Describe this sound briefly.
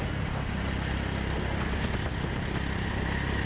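Go-kart engine running continuously, recorded from a helmet-mounted camera.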